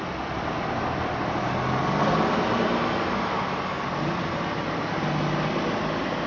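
Road traffic through an intersection: cars passing and a semi-truck's engine pulling through close by, its note rising as it gets louder about one and a half seconds in, then settling into a steadier drone.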